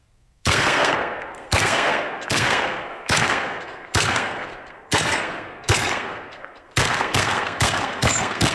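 SDS Imports Lynx 12, an AK-pattern semi-automatic 12-gauge shotgun, firing a string of about a dozen loud shots, each with a decaying echo. The first shots come about a second apart, then they speed up to two or three a second near the end.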